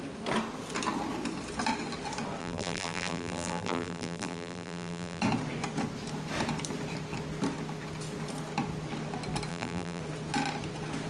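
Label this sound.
wire handling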